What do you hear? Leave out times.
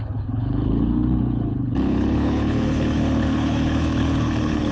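Aeon Crossland 300 ATV's engine running under way, with small rises and falls in pitch as the throttle changes.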